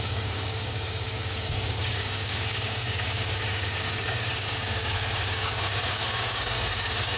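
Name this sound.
frying food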